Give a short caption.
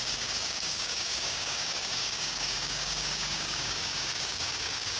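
Steady rain falling on wet tiled paving and puddles, a constant even hiss.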